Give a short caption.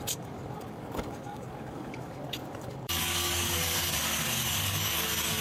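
Scattered clicks and clanks of steel clamps and frame-rail pieces being handled.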